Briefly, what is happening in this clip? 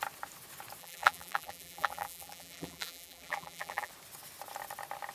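Cloth rag rubbing furniture wax into a wooden chair frame: faint, repeated short scrubbing strokes with rustling and light clicks.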